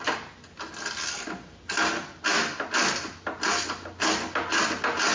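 Bolts on a dirt bike's rear fender being worked loose with a hand tool: a run of short, rhythmic clicking strokes, about two a second, starting about one and a half seconds in.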